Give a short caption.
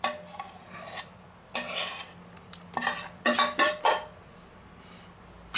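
A metal spoon scraping and clinking against stainless steel bowls as thick melted chocolate is scraped out.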